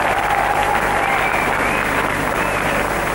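Crowd applauding, a steady patter of many hands clapping that gradually grows quieter.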